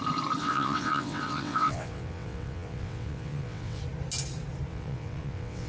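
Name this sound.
water pouring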